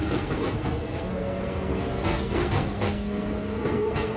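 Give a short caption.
Kintetsu electric train running and gaining speed over the points, seen from its driving cab. There is a steady electric whine that rises gently in pitch, under wheels clattering over rail joints and switches.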